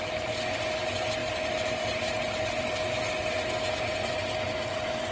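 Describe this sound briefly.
Lennox gas furnace running with its burners lit: a steady mechanical hum carrying a constant tone.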